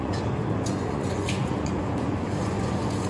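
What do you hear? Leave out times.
Steady low mechanical hum made of several constant tones, unchanging in level, with a few faint clicks over it.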